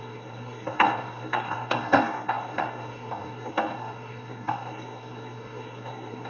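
Camshaft of a Pontiac 350 V8 being slid out of the engine block by hand on a cam tool: a run of metal clicks and knocks as the lobes and journals catch on the cam bearings, the tight fit through the bearings. The knocks bunch up between about one and five seconds in, a few faint ones after, over a steady low hum.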